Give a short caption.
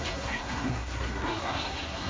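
Background voices of people talking at market stalls, several speakers overlapping in a steady chatter.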